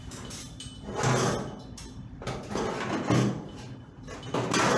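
Sheet steel scraping and rubbing on sheet steel as a 1962 Chevrolet Impala door's inner frame is slid into its new outer door skin, in three short bouts.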